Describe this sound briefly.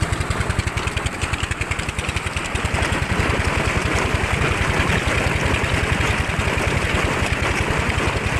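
A 16 hp diesel engine driving a tube well pump, running with a steady, rapid beat, over the rush of water gushing out of the outlet.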